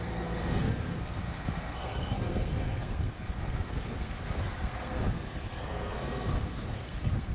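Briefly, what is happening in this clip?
Jet aircraft noise: a steady turbine whine with several fixed tones over an uneven low rumble.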